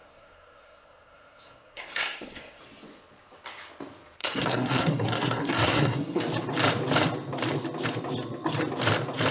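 Low steady hum with one brief sharp noise about one and a half seconds in; then, from about four seconds in, an industrial sewing machine stitching thick leather for a boot upper, its needle strokes clattering about twice a second over the motor's run.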